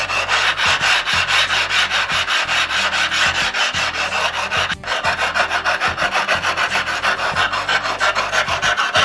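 A 60-grit rubbing stone rasping rapidly back and forth along the cut edge of a tile, grinding down chips left by a mechanical tile cutter and putting a bevel on the edge. There is a brief break about halfway through, and the rasping stops about a second before the end.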